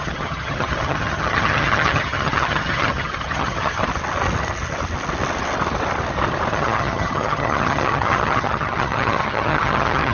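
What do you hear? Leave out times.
Wind rushing over the microphone and water splashing along the hull of a Boston Whaler running fast across choppy water: a loud, steady rush that swells and eases, with a low rumble underneath.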